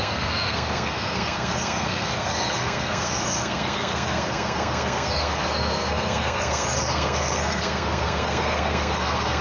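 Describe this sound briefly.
Birds chirping: many short, high chirps scattered throughout, over a steady low background hum.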